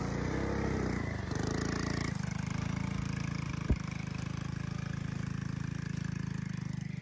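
Minibike's small single-cylinder engine running steadily under load on a steep rocky climb, with one sharp knock about three and a half seconds in.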